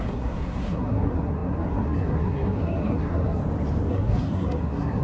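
Outdoor ambience: a steady low hum with faint bird chirps about halfway through.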